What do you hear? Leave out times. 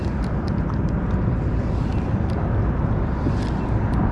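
Wind buffeting an action camera's microphone.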